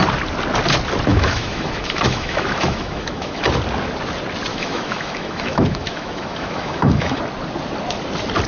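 Outrigger canoe (va'a) under way: paddle strokes splashing at irregular intervals over a steady rushing noise of water, the sharpest splash about six and a half seconds in.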